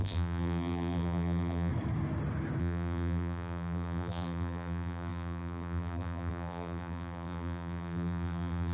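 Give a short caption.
Street traffic.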